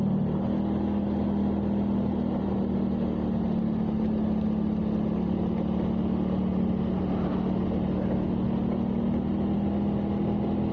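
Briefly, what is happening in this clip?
Engine of a road vehicle running steadily under way.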